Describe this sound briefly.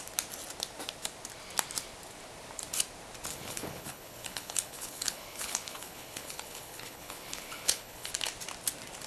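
Folded origami paper being worked by hand: faint, scattered crinkles and small crisp paper clicks as a last folded unit is pushed into a ring of paper units and pressed into place.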